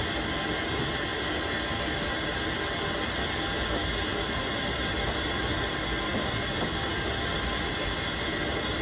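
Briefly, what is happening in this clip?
A standing Bulleid West Country class Pacific steam locomotive hissing steadily as steam escapes.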